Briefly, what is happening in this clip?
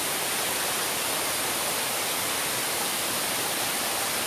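Steady rush of a waterfall and the stream below it, water pouring over boulders.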